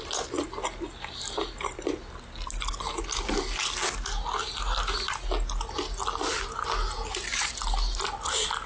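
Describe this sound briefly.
Close-miked chewing and biting of chicken gizzard curry with rice, wet and crunchy mouth sounds, with a metal spoon clicking and scraping against a steel plate.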